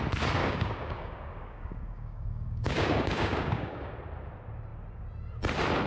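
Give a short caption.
Black-powder salute guns (Böller) firing: five sharp bangs, each trailed by a long rolling echo.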